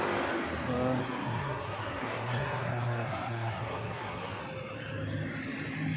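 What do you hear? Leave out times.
Road traffic on a city avenue.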